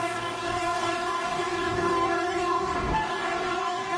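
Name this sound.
train horn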